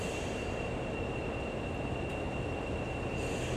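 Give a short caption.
Class 40 diesel locomotive 40106's English Electric engine working as it hauls the train away, heard from the carriage just behind it, with a steady high turbocharger whistle over the engine hum, growing gradually louder.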